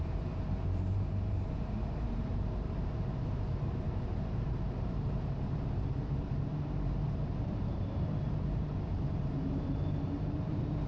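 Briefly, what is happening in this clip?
Electric tram moving along its street track, heard from inside the car: a steady rumble of wheels on the rails.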